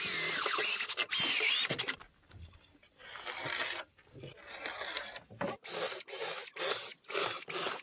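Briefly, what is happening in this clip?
Cordless drill boring through pressure-treated pine planks into a 50 mm square steel tube frame and driving 75 mm self-drilling screws.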